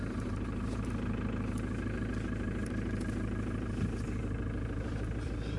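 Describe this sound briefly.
Vehicle engine running steadily, heard from inside the cabin.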